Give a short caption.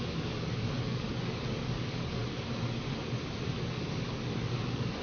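River water rushing over a small rocky cascade, a steady even rush.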